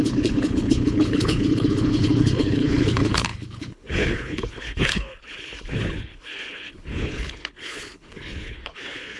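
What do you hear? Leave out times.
Maico 700's two-stroke single-cylinder engine running.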